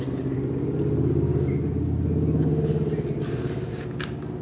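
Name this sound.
motor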